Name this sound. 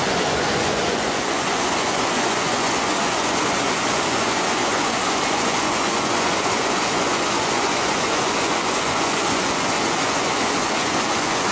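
river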